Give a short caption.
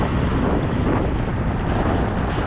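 Wind buffeting the microphone of a camera on a moving bicycle, a steady rushing noise heavy in the low end.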